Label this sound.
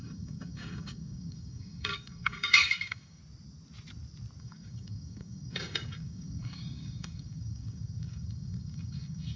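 cookware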